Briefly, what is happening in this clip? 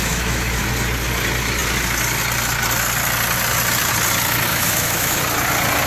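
Allis-Chalmers 190 XT Series III tractor's turbocharged six-cylinder diesel idling steadily.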